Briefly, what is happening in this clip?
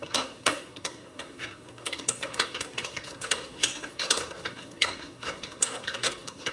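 Rapid, irregular light metallic clicks and ticks: the 10 mm fasteners of a Prius Plug-in hybrid battery cooling fan being fitted and turned by hand.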